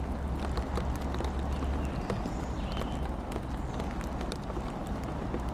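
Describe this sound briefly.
Rain falling: a steady hiss of rain with drops tapping irregularly on the wooden playground tunnel.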